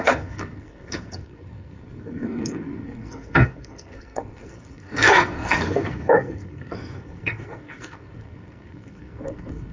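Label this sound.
human breath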